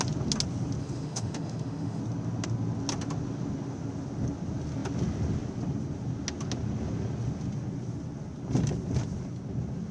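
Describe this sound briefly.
Car engine and road noise heard from inside the cabin while driving slowly, a low hum, with scattered light clicks and rattles throughout.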